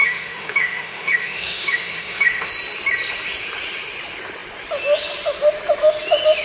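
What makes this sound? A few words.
birds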